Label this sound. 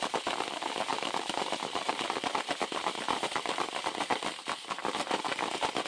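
milling media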